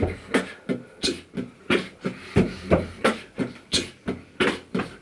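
A steady percussion beat, low thumps alternating with sharper hissing hits, about three hits a second.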